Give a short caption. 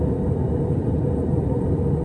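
Steady cabin noise inside an Airbus A320 airliner in flight on descent: an even, low rumble and rush of engines and airflow, unchanging throughout.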